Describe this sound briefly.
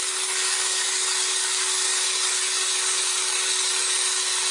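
Electric drill boring into a damaged cylinder head bolt to drill it out. A few faint clicks come first.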